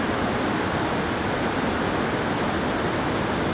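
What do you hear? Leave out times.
Whitewater rushing steadily over granite boulders in a cascading mountain creek running high with snowmelt.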